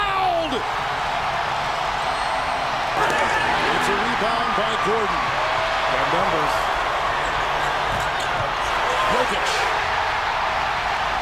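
Basketball arena crowd noise from a game broadcast, with the ball being dribbled on the hardwood and occasional short knocks.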